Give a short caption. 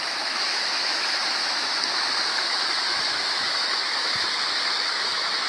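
Stream water rushing and splashing over rocks and a stone ledge, a steady unbroken rush of white water.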